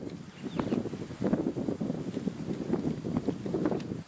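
Wind buffeting the microphone outdoors: a rough, uneven low rumble with crackles.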